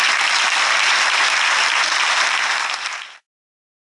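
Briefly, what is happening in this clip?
Audience applauding.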